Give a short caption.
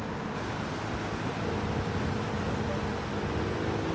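BMW M4 Competition's twin-turbo straight-six, running upgraded turbos and a catless downpipe, driving past at speed with steady engine and road noise.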